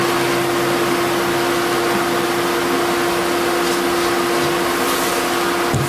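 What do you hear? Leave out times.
Plunge track saw blade spinning down after a cut through a panel.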